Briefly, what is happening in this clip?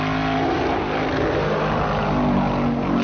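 Formula Offroad buggy's engine revving, a loud steady note with small dips in pitch, over a rushing noise as the tyres throw up loose dirt.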